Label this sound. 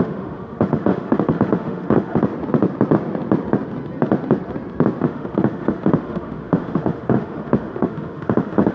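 fireworks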